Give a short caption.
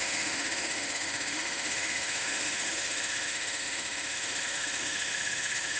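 Drill press running steadily with a diamond core bit, a held motor hum underneath.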